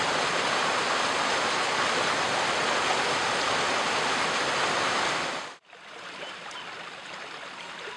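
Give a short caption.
A river stream rushing steadily, an even wash of running water.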